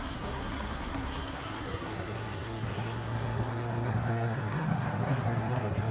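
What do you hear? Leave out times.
Steady low rumble of a motor vehicle's engine and road noise.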